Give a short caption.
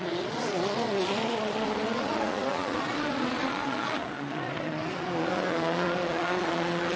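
Midget race car engines running at racing speed on a dirt oval, their pitch rising and falling as the cars accelerate and back off.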